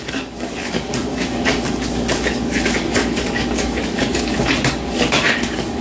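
Raw ground beef being patted and pressed into a patty between nitrile-gloved hands: irregular soft wet slaps, a few a second.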